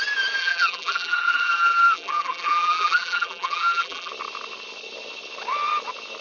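Whistling tones in a run of held notes with short slides up and down between them, over a steady hum, on a corrupted camera file: either a recording error or an unexplained anomaly. The notes are strongest in the first four seconds, then weaker, with one more near six seconds.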